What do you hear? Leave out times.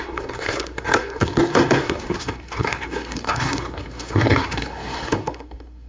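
Clear plastic wrap and a plastic blister pack being pulled open by hand: irregular crinkling and crackling with tearing and a few sharp snaps.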